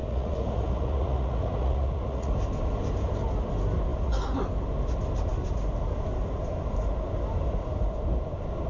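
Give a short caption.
Running noise of a JR 651 series electric train at speed, heard from inside its Green car: a steady low rumble with a few faint clicks scattered through it.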